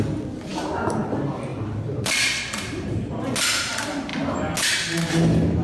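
CO2 lever-action air rifle firing four shots at a steady pace, about one and a quarter seconds apart.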